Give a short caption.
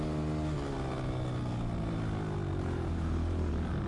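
Honda CRF125F dirt bike's single-cylinder four-stroke engine under way on the track.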